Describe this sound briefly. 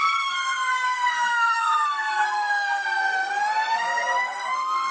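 Several fire engine and ambulance sirens wailing at once, their pitches sweeping up and down out of step with each other.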